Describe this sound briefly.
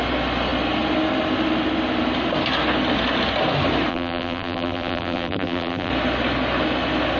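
Tracked excavator's diesel engine running steadily while it works.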